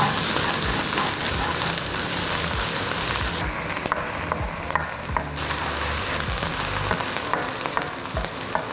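Diced shallots, onion and spring onion whites sizzling steadily in hot oil in a wok. Scattered clicks and scrapes come from the spatula stirring them against the pan.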